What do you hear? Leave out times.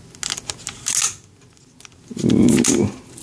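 Thin plastic protective film being peeled off a tablet, crinkling and crackling in short irregular bursts.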